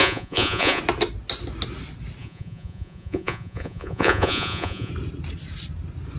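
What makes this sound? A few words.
transmission parts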